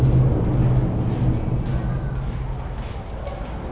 under the bridge, pedestrians, cyclists, rythmic sound of cars from above
22 August 2009, 16:50